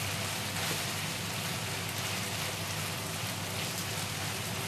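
Ground pork and onions sizzling steadily in a nonstick frying pan, frying in the water the meat releases, as a wooden spatula stirs through them.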